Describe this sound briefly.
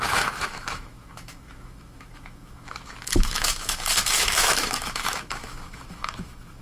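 Foil wrappers of 2017 Panini Prizm football card packs crinkling and tearing as a pack is handled and opened.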